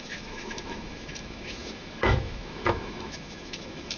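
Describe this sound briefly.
Kitchen food-prep handling on a wooden cutting board: soft rustling and rubbing of hands, plastic wrap and paper towel.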